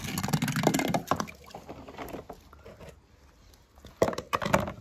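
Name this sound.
water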